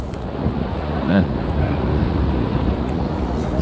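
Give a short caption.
City street ambience: a steady wash of traffic noise.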